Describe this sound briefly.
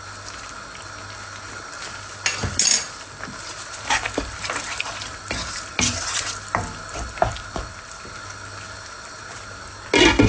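A spoon scraping and knocking in a cooking pan.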